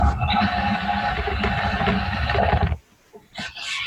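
Rubbing and rumbling handling noise from the recording phone being picked up and moved, stopping abruptly about three seconds in.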